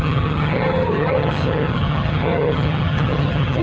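Low, steady rumble of engine and road noise inside a moving car's cabin, with short bits of a child's voice over it.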